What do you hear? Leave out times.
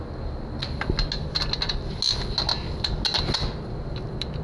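Small metal hardware clicking and clinking as engine-mount bolts are handled and fitted into the bracket on a motorized bicycle frame.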